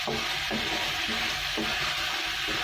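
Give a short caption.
Potato chunks, a rui fish head and spice paste sizzling steadily in hot oil in a wok while being stirred and sautéed with a wooden spatula, with scattered clicks and scrapes of the spatula against the pan.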